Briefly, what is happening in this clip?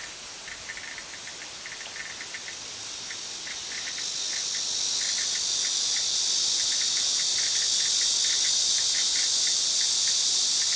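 Cicada singing.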